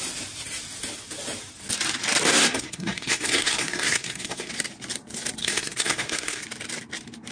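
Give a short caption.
Thin plastic bag crinkling as it is twisted and tied.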